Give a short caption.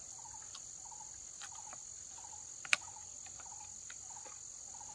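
Steady high-pitched buzzing of insects.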